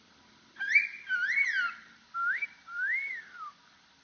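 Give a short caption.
Cockatiel calling.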